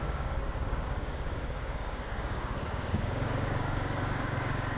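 Motor scooter engine running while riding, with road noise; the low engine hum shifts and becomes steadier about three seconds in.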